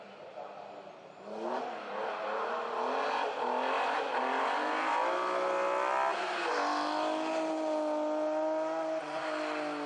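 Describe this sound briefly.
Hillclimb race cars passing one after another at full throttle, each engine revving up and dropping back at every gear change.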